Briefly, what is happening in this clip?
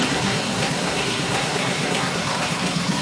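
A sandrail's air-cooled flat-four engine with twin carburetors idling steadily.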